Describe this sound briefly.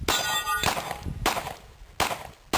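Handgun fired at steel plates, each hit making the steel clang and ring.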